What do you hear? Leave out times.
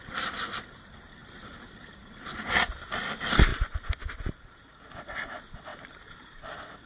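Water rushing and splashing against the hulls of a small inflatable Minicat Guppy catamaran under sail in choppy water, a steady hiss broken by sudden loud splashes of waves and spray.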